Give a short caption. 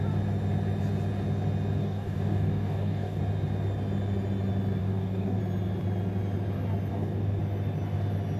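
A steady low machine hum that holds at one pitch and level.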